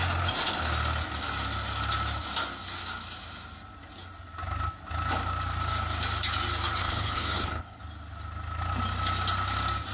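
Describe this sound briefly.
Swaraj 735 tractor's three-cylinder diesel engine running steadily under load as it drives over dry crop stalks, with the crackle of stalks being crushed under the tyres.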